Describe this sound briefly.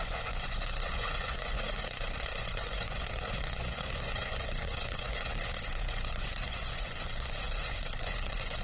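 Very loud, heavily distorted and clipped steady noise with several constant tones running through it.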